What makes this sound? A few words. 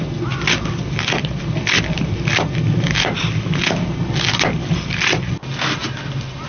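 knife chopping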